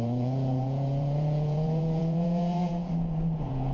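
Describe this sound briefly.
Ford Fiesta ST engine fitted with a Revo RT330 hybrid turbo, heard from inside the cabin, pulling hard under acceleration.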